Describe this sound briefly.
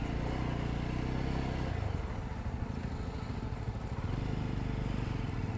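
Jawa 42 motorcycle engine running at low speed as the bike is ridden slowly over a rough dirt track.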